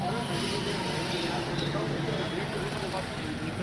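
Indistinct voices of several people talking at once, over a steady low hum of a vehicle engine running.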